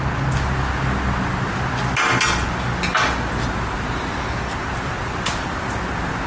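Metal scissors set down on a glass tabletop: three sharp clinks, close together, about two to three seconds in, the first the loudest, over a low steady background hum.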